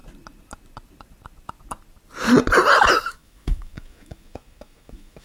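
A short, breathy burst from a person's voice about halfway through, between faint clicks.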